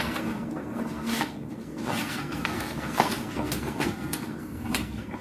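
Scattered light clicks, taps and rustling of hands working at the heating plate inside a PVC window welding machine, fitting its non-stick cover sheet, over a faint steady hum.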